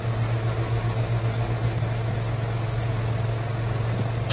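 A steady low hum, with a brief sharp scrape near the end.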